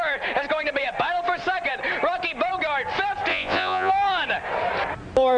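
A man's voice calling a harness race, fast and continuous. About five seconds in it breaks off with a click, and another stretch of speech begins.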